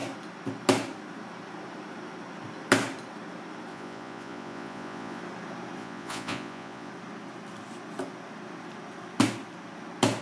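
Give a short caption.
Chef's knife chopping down through skin-on fish pieces onto a plastic cutting board: about eight sharp knocks at irregular intervals over a steady background hum.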